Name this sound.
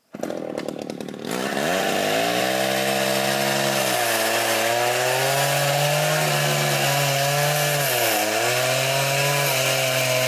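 chainsaw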